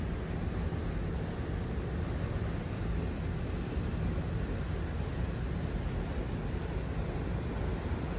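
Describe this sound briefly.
Steady rushing noise of wind buffeting the microphone over the churning wake of a ferry under way, with a constant low rumble underneath.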